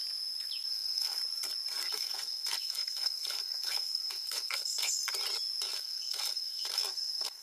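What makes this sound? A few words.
insect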